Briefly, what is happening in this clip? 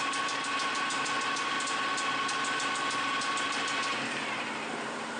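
Capstan lathe running with a 5.5 mm drill fed into the spinning work, a loud steady machine whine with a fast fine ticking.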